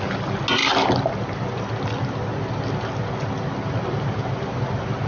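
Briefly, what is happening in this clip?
Chicken and cassava-leaf soup being stirred in a wok: liquid sloshing over a steady hiss.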